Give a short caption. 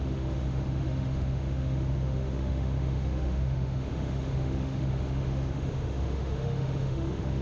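Citabria light aircraft's piston engine and propeller droning steadily in flight, heard from inside the cabin: one constant low engine note that holds without change.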